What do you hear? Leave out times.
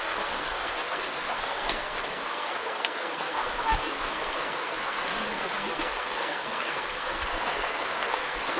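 A mountain river's current rushing steadily.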